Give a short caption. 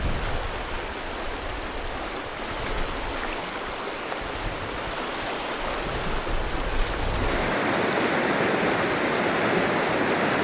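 Mountain trout stream rushing over rocks: a steady hiss of moving water. Louder and uneven.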